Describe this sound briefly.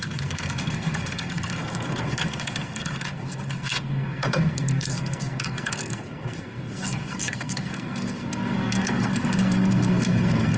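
Socket wrench clinking and clicking on the alternator's 15 mm mounting bolts as they are worked loose, in irregular sharp metallic clicks.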